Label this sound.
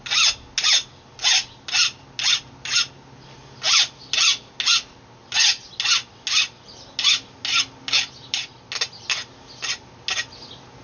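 hand file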